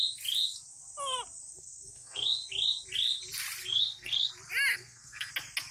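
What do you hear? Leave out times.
Chickens calling.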